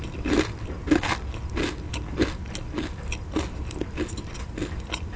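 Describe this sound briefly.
Close-miked chewing of crisp, flaky baked pastry.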